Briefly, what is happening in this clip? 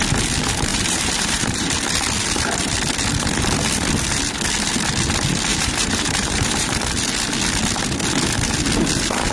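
Wind buffeting the microphone over a dense crackle and rattle from travelling along a rough, rocky dirt trail, with many small clicks and rumbling swells.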